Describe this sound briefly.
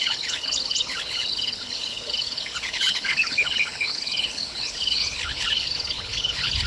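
Wetland ambience: a steady, evenly pulsing high-pitched chorus of calling animals.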